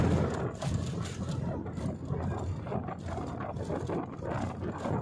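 Moving bus heard from a passenger seat by an open window: engine drone with rattling of the body and road and wind noise. It is louder at the start as another bus passes close alongside.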